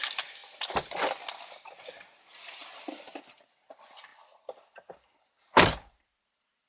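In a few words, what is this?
handling noise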